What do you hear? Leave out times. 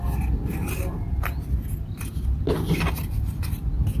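Thin wooden puzzle pieces being handled and fitted together: irregular light clicks and taps of wood on wood, with a few sharper knocks.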